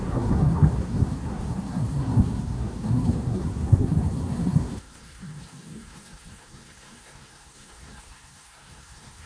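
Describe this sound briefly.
Thunder rumbling over steady rain.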